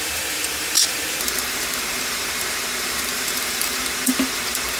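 Small steel nuts and washers clicking against each other and the aluminium cylinder head as they are taken off and handled: one sharp clink about a second in and a smaller one near the end, over a faint steady hiss.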